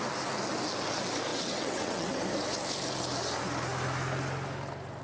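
A motor vehicle running close by, a steady engine hum with road noise that grows louder about four seconds in, then fades.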